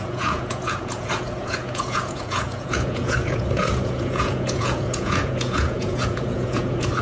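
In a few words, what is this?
ice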